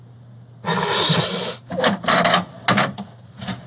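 A man laughing: one long breathy burst about a second in, then a run of short choppy laugh bursts.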